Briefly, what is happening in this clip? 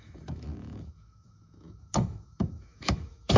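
Hand pop-rivet gun being worked to set blind rivets: irregular sharp clicks and clacks as the handles are squeezed, with snaps as the mandrels break off, among knocks from handling tool and parts.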